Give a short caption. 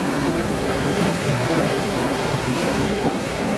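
Ocean surf breaking on a beach, a steady wash of noise, with wind buffeting the microphone.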